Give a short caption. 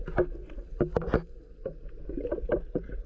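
Underwater sound picked up by a camera in its housing: water sloshing and churning with a steady low rumble, and many irregular sharp clicks and crackles throughout.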